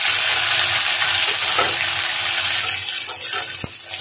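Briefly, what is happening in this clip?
Chopped tomatoes sizzling loudly as they hit hot oil with whole spices in a steel kadai.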